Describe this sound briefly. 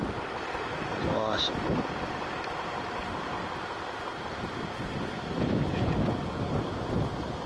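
Wind buffeting a camcorder microphone in gusts.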